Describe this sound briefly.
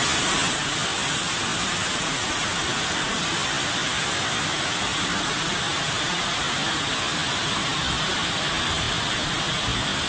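Torrential rain pouring down in a dense, steady hiss.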